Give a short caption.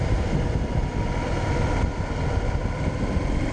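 Yamaha DragStar Classic's air-cooled V-twin engine running under way, its note climbing and easing off several times as the rider works the throttle. Heavy wind rumble on the action camera's microphone runs under it.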